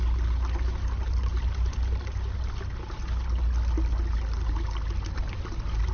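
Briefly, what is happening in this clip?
Water trickling and pouring steadily.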